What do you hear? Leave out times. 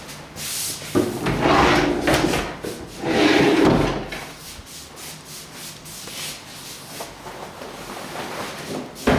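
Rubbing and brushing of a lace curtain being pushed aside.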